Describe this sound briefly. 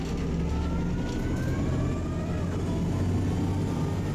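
Neoplan/ΕΛΒΟ N4007 city bus heard from inside the passenger cabin.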